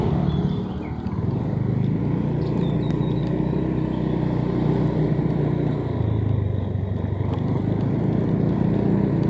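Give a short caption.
A motorcycle engine running under way at low speed.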